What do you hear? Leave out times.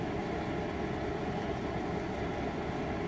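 Diesel-electric locomotives idling while standing still, led by a T-class locomotive: a steady, even engine rumble that holds without change.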